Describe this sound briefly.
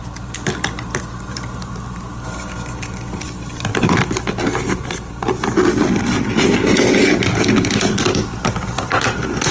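Small plastic clicks and taps as a die-cast toy car is handled against a plastic playset, with some water swishing as the car is dipped into a water cup. The clicks are scattered.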